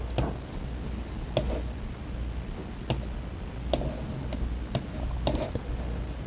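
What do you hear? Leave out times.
About a dozen faint, irregular clicks of a computer mouse button as straight lines are placed in Microsoft Paint, over near silence.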